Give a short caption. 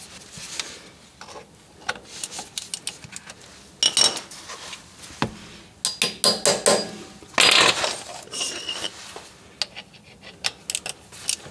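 Hammer tapping a triple-square bit into a CV joint bolt head to seat it fully so it won't slip.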